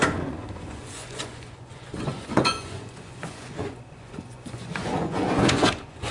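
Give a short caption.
Carpet being handled and pressed into place on a wooden stair: irregular knocks and scrapes with the rustle of the stiff carpet backing.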